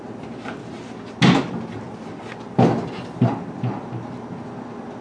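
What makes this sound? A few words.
cupboard door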